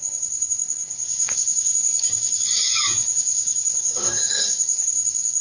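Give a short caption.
A metal spoon scraping and clinking against a kadhai as pieces of chicken tikka are turned over.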